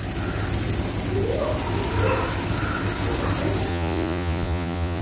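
Beaten egg and milk poured from a bowl into a hot nonstick pan of sautéed onion and tomato, with the oil sizzling steadily as the liquid spreads.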